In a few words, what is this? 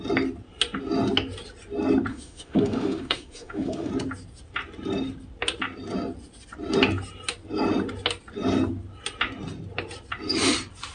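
lathe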